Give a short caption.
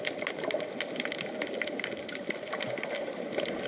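Underwater sound through an action camera's waterproof housing: a dense crackle of fine clicks over a muffled wash of water.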